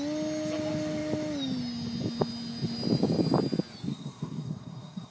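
Multiplex EasyGlider RC motor glider's electric motor and propeller whining steadily at high power through the hand launch and climb. The whine steps down in pitch about a second in, as the throttle is eased, and cuts out about three and a half seconds in as the model goes over to gliding. Gusts of wind rumble on the microphone shortly before the motor stops.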